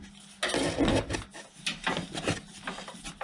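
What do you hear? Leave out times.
Hands turning a Toyota Yaris drive shaft and working its new rubber inner CV-joint boot into place: rubbing and scraping with a few light knocks.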